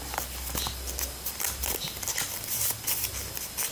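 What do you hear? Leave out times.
Origami paper being folded and creased by hand.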